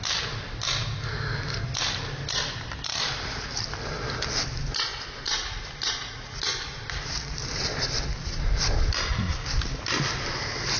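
Paintball markers firing: a dozen or so sharp pops at irregular intervals, some close and loud, others fainter.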